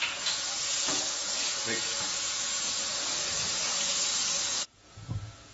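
Kitchen tap running hot water into a stainless-steel sink, a steady hiss that cuts off abruptly about four and a half seconds in as the tap is shut. A soft knock follows.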